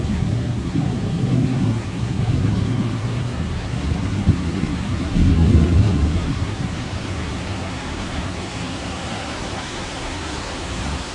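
Thunderstorm wind and rain: low gusting rumbles that are strongest at the start and swell again about five seconds in, over a steady hiss of rain.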